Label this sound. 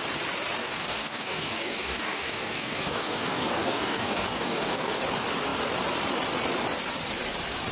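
waterfall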